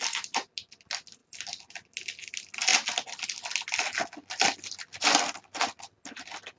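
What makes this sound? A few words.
card pack wrapper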